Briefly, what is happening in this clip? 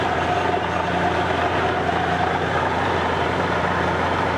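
Borewell drilling rig running steadily while drilling: a diesel engine's continuous drone, with a steady hiss and spatter of slurry being blown out of the bore.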